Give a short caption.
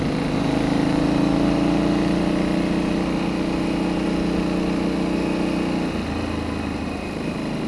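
Motorcycle engine running under way on a gravel track. Its pitch climbs slowly as it pulls.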